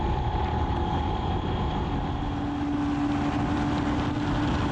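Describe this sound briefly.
Motorcycle running steadily at cruising speed, its engine note mixed with heavy wind and road rush over the microphone.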